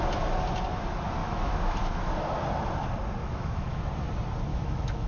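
Steady engine drone and road noise heard from inside a semi-truck's cab at highway speed, with a slight swell of noise about one and a half seconds in.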